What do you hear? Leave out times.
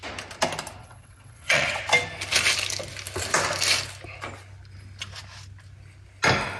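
Scattered metal clinks and knocks from tools and parts being handled under a car.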